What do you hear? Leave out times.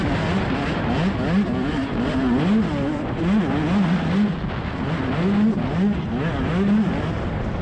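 Dirt bike engine under way on a trail, revving up and falling back again and again as the rider works the throttle and gears.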